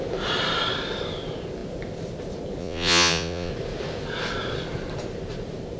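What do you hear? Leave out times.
A man breathing heavily, about six audible breaths.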